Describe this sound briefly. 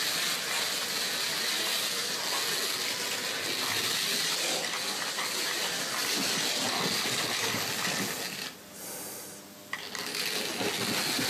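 Scalextric slot car whizzing past along the track several times, each pass a short rising-and-falling rush of noise.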